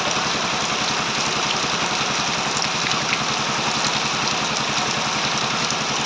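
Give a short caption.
Heavy rain pouring steadily, with an engine idling underneath in a fast, even low beat.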